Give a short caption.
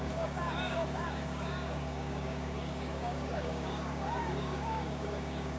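Scattered shouts from lacrosse players and spectators, heard over a loud, steady low mechanical hum.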